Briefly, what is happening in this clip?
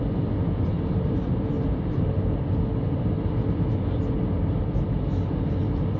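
Airbus A320 cabin noise during the descent to landing: the steady rumble of the engines and rushing air heard from inside the cabin, with a steady hum running through it that fades in and out.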